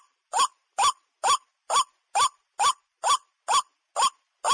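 White-breasted waterhen (suara) call used as a hunting lure: a short, rising croaking note repeated at a perfectly even pace, about two notes a second.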